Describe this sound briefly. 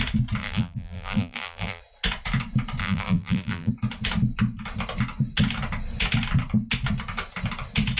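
Fast, continuous typing on a custom YMDK Wings mechanical keyboard with Akko Jelly Black switches, a rapid clatter of keystrokes.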